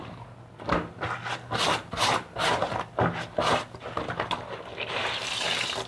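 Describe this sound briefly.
Wet clothes being scrubbed by hand.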